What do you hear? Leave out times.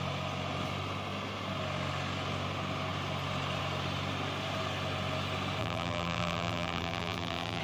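Massey Ferguson 260 tractor's diesel engine running steadily as it slowly hauls a heavily loaded sugarcane trolley, getting louder as it comes close.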